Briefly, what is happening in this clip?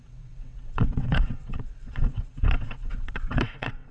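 Irregular thumps, knocks and rustling from a person moving quickly on foot while wearing the camera: footsteps.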